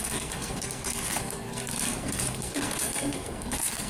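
Plastic packets of krupuk crackers crinkling and rustling in a run of irregular crackles as they are handled and laid into bamboo boxes.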